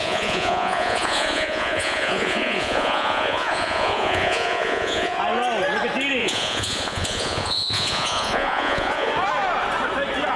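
Live basketball game in a gym: the ball bouncing on the hardwood court, sneakers squeaking, and indistinct voices of players and onlookers.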